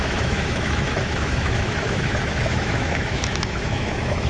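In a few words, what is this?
waterfall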